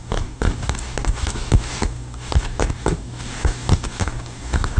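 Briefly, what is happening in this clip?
Long fingernails tapping and scratching on the iced surface of a heart-shaped donut held right against the microphone, a quick irregular run of small clicks.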